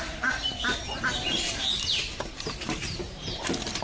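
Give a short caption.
Chickens clucking with small birds chirping.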